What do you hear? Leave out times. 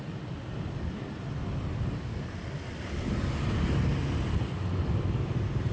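Motorbike and scooter traffic on a city street, engines running with a steady low rumble, heard from within the traffic on the road.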